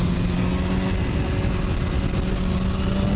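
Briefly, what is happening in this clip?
Sport bike's inline-four engine running at steady road speed, heard from the rider's seat over heavy low wind rumble.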